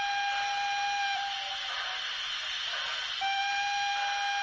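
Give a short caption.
Sound decoder of a model FS Gr 685 steam locomotive playing its steam whistle.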